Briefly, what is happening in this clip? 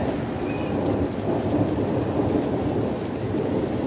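Steady hiss of sleet and rain falling in a winter thunderstorm.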